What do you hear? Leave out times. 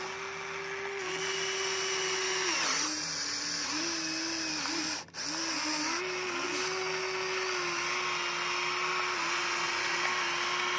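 Electric motors of a Huina radio-controlled toy excavator whining as it works its arm and bucket in mud.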